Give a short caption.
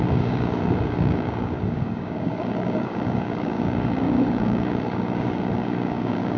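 A passenger train moving along the rails: a steady running noise of wheels and carriages, heard from an open coach doorway.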